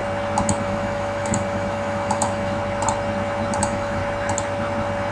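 Computer mouse clicking faintly, roughly once a second, as buttons are right-clicked and menu items chosen. A faint steady electrical hum lies underneath.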